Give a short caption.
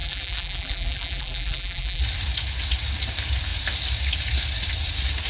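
Food frying in a pan, a steady sizzle scattered with sharp little crackles and pops, over a steady low hum.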